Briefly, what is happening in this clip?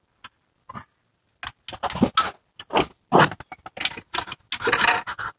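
Hands and a plier-type tool working plastic electrical connectors loose: irregular clicks, rubs and scrapes.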